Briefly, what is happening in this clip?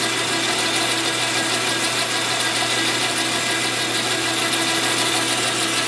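JET metal lathe running steadily with its chuck spinning, a constant machine hum with a steady whine from the drive.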